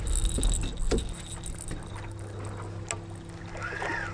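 A boat motor hums steadily, with a low rumble in the first second or so and a single sharp click about three seconds in.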